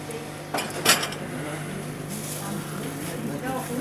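Indoor room tone: a steady low hum, with two short clinks about a second in and faint voices in the background near the end.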